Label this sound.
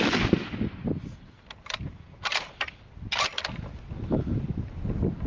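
rifle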